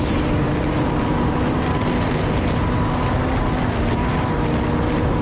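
Snowmobile engine running at a steady pitch while riding, over a dense rush of noise.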